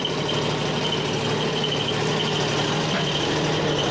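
A boat's generator engine running steadily, a low even hum with a faint high chirp that pulses several times a second.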